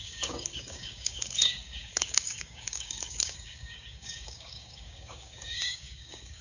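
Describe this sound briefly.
Footsteps and rustling through tall grass and weeds.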